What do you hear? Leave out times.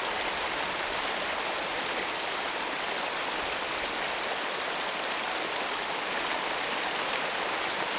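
Hot-spring water rushing and splashing down a small rocky cascade, a steady, even rush.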